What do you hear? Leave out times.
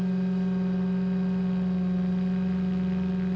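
SAB Goblin 500 electric RC helicopter in flight, heard from its tail boom: a loud, steady whine of the motor and spinning rotors at near-constant pitch, with an uneven low rumble underneath.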